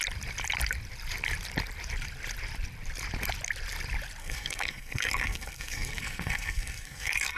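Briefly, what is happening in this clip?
Choppy water splashing and sloshing against a camera riding at the waterline on a swimming Labrador retriever.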